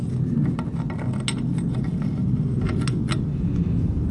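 A metal port lump clinking against the cast-iron Chevy 292 cylinder head as it is worked into an intake port: a few sharp metal clicks over a steady low hum.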